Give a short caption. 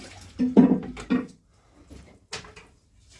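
A long string of irregular sharp clicks and knocks.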